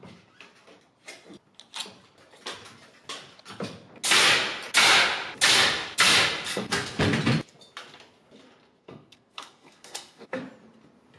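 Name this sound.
nail gun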